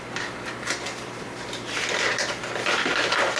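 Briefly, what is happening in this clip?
Paper crinkling and rustling as it is unwrapped and unfolded by hand: a few short crackles.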